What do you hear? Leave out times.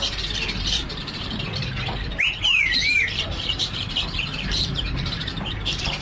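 Many caged birds chirping over one another.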